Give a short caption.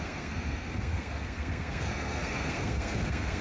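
Wind buffeting the microphone over a steady wash of small waves breaking on a shallow beach.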